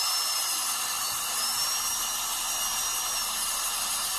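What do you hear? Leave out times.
High-speed dental handpiece (dentist's drill) cutting a tooth: a high whine that wavers up and down in pitch, over a steady hiss.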